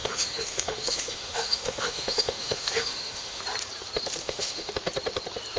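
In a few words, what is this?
insect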